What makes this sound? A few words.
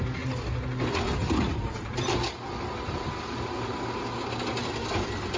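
garbage truck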